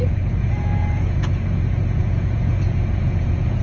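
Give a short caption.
Farm tractor engine running steadily, heard from inside the cab as a low drone while it pulls a grain cart beside a combine.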